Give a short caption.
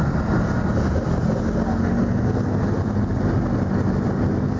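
Loud, steady running of a Leopard 2 tank's diesel engine and tracks, heard from inside the vehicle, with a thin whine above the rumble.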